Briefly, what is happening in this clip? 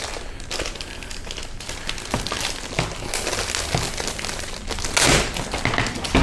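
A large clear plastic bag crinkling and rustling as it is handled and pulled off model kit parts sprues, with a few sharp knocks.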